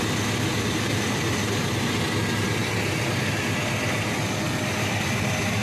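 Chevrolet 305 small-block V8 idling steadily, heard up close with the hood open.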